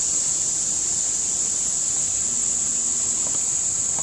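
Insects singing in a steady, unbroken high-pitched chorus, with a faint low hum in the second half.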